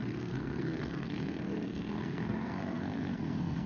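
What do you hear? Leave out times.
Motocross bike engines running hard at race pace, a steady drone with the revs rising and falling as the riders work the throttle.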